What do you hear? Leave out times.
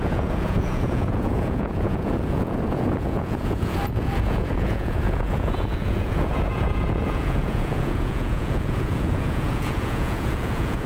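Steady wind buffeting the microphone of a moving vehicle, over a constant low rumble of engine and road noise.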